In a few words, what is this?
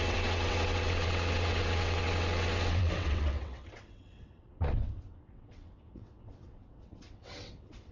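car engine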